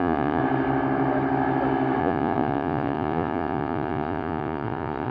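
Paramotor engine and propeller droning steadily, a pitched hum that swells slightly in the first half and then eases.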